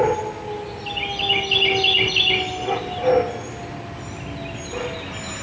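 Outdoor tornado siren winding down at the end of its monthly test: a slowly falling tone that fades away over several seconds. Birds chirp briefly about half a second in.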